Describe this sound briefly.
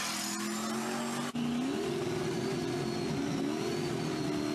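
Drag-racing car engines at the starting line.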